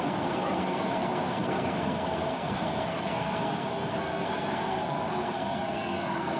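Osaka Metro 66 series subway train heard from inside the car, running through the tunnel and slowing. The rumble of the wheels on the rails eases off and a faint motor whine drops slowly in pitch.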